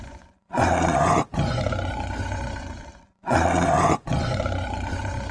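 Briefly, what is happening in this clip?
A big cat roaring.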